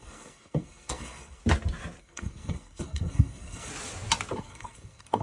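Irregular knocks and clicks with rustling handling noise, footsteps on bare wooden floorboards among them.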